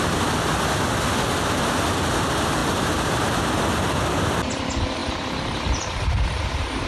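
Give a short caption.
Flooded, muddy river rushing over rocky rapids: a loud, steady roar of water.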